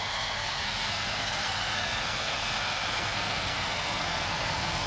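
John Deere quad-track tractor running steadily under load as it pulls a Horsch seed drill across the field, drawing nearer.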